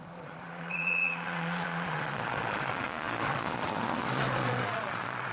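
Ford Focus rally car's engine working hard as the car approaches and passes along a tarmac stage, growing louder toward the middle. Its note drops in pitch about two seconds in. A brief high-pitched chirp sounds about a second in.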